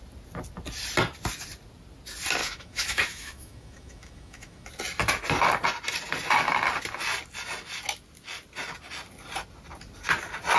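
A pointed weeding tool being pushed and twisted through a paper craft sign to punch a hole: faint, uneven scratching and scraping of paper, with a few small clicks and rustles of handling.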